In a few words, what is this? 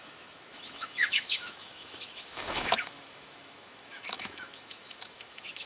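songbird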